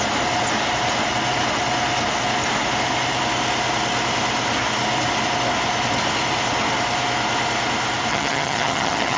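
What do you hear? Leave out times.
A heavy diesel engine idling steadily, with a constant hum on top and no change in speed.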